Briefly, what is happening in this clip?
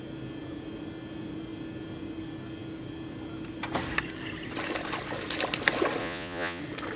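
Water splashing beside the boat.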